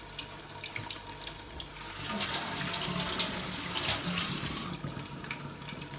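Kitchen tap running into a stainless-steel sink for about three seconds, starting about two seconds in, as hands are rinsed. Under it comes the faint crackle of oil spitting around cutlets frying under a lid.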